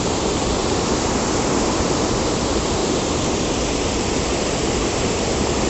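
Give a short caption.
Shallow stream rushing over rocks: a steady, unbroken wash of water noise.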